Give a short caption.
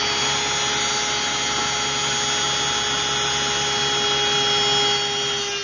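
Dremel rotary tool spinning up and cutting through steel drill rod. Its high whine sags and recovers as the wheel bites into the rod.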